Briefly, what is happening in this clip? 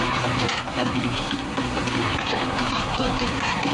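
Takeuchi TB216 mini excavator running steadily, with frequent clanks, knocks and scrapes from the arm and bucket as it digs.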